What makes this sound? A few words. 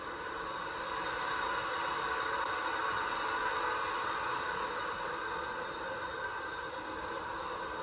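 track tamper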